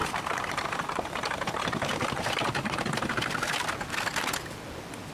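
Scissors cutting a thin phosphor bronze sheet into strips: a run of crisp snipping clicks and crackles, the loudest about four seconds in, dying away shortly after.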